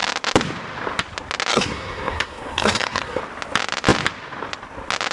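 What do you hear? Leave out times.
Joker Fireworks JFC 30-36/08 consumer firework battery firing a rapid sequence of shots.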